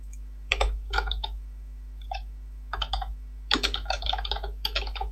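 Computer keyboard typing, faint: short irregular runs of keystroke clicks with gaps between them, the densest run in the last second and a half.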